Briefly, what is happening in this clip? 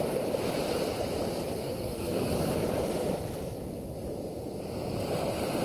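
Small sea waves breaking close by and washing up over sand and small pebbles at the water's edge.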